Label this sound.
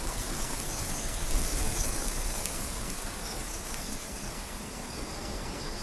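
wind in trees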